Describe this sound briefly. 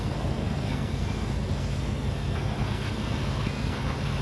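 A high-pressure water gun hissing steadily as it sprays down a concrete mixer truck, over a constant low drone of running machinery.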